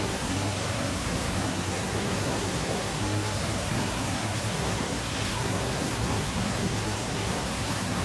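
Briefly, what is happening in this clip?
A steady, even rushing hiss of outdoor noise.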